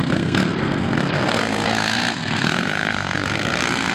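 Motocross bike engines revving on a dirt track, the pitch climbing and dropping as the throttle is worked through the corners.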